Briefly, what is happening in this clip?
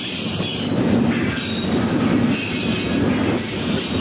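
Double-stack intermodal freight train's well cars rolling past, steel wheels rumbling and clacking steadily over the rails, with a thin high wheel squeal coming and going.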